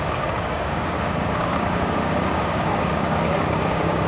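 Abra water taxi's inboard diesel engine running steadily, a low drone that grows slightly stronger about one and a half seconds in.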